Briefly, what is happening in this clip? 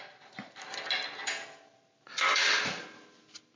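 Small clicks and scrapes of a hex key loosening a bolt on a steel frame jig.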